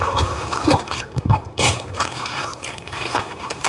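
Unboxing a heating pad: a cardboard box being tipped and handled and the plastic-wrapped pad slid out onto the counter, making irregular rustles, scrapes and a few sharp knocks, with plastic wrap crinkling under the hands near the end.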